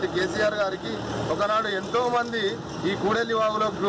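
A man speaking Telugu steadily into a handheld microphone: speech only.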